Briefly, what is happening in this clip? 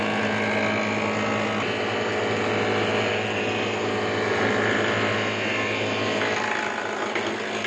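Bindi combination wood planer running under power: a steady machine hum with a rougher cutting noise over it, swelling and changing as boards are planed.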